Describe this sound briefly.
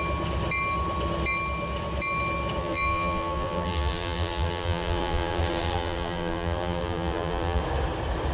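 CSX diesel-electric locomotive's engine running with a heavy, pulsing rumble.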